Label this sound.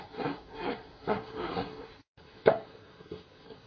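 footsteps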